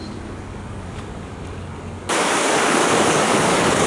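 Low, quiet outdoor rumble with a faint chirp near the start, then, a little over two seconds in, an abrupt switch to a loud, steady rushing of fast-flowing floodwater.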